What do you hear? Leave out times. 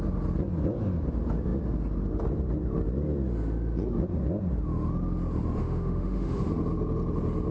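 Sport motorcycle engine heard from the rider's seat, running steadily at low speed.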